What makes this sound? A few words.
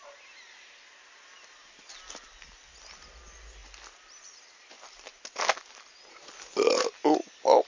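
phone handling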